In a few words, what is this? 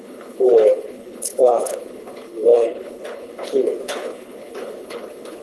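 voice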